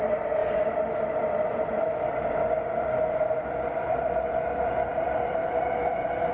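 Russian-built 81-series metro train heard from inside a passenger car as it runs through the tunnel: the traction motors and gearing whine in several steady tones that creep slightly upward in pitch as the train gathers speed, over the rumble of the wheels on the rails.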